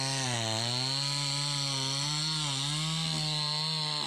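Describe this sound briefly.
DBL two-stroke petrol chainsaw at high revs, cutting into a tree trunk. Its pitch sags and recovers over and over as the chain bites into the wood under load.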